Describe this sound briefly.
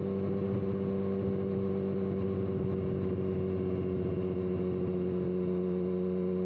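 2017 Triumph Street Triple 765RS inline-three engine running through a Scorpion Serket Taper carbon exhaust under way.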